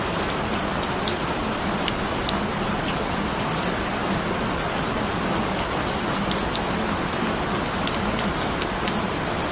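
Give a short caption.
Steady rain falling, with sharp ticks of individual drops scattered throughout.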